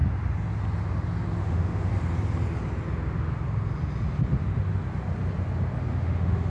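A car engine running steadily at idle, with wind noise on the microphone.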